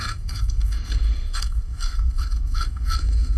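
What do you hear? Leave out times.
A hex key and small metal parts clicking and scraping as the axle plate and torque arm are unscrewed and lifted off a Rohloff Speedhub by hand, with a steady low rumble underneath.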